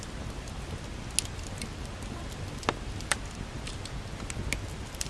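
Wood fire crackling: scattered sharp pops and snaps at irregular intervals over a low, steady rumble of burning logs, with two louder pops near the middle.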